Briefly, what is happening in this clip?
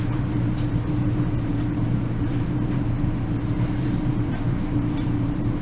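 A steady low electrical or fan hum, with faint scratches of a pen writing on paper.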